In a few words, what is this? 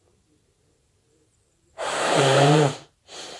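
sneeze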